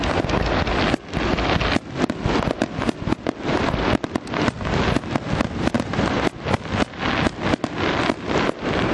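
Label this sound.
fireworks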